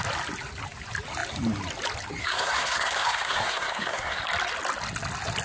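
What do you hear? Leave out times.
A large hooked jaú catfish thrashing at the water's surface beside the boat.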